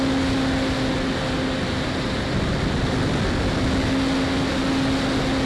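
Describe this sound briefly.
ParkZone T-28 model plane's electric motor and propeller giving a steady whine, heard from an onboard camera with wind rushing over its microphone.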